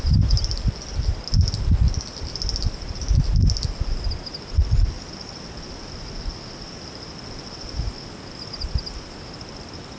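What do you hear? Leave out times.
Insects calling in a steady high-pitched, pulsing trill.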